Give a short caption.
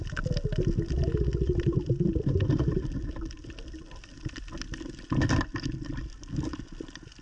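Muffled underwater water noise, uneven sloshing and gurgling with scattered knocks, as heard by a camera under the water.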